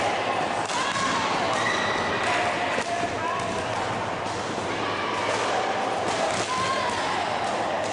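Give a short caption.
Many taekwondo kicks smacking against handheld kick paddles, a constant scatter of sharp slaps from pairs practising all over the hall, with a crowd of voices and shouts underneath.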